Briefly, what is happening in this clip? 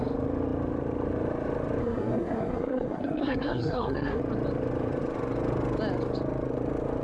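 Yamaha 700 ATV engine running at low throttle.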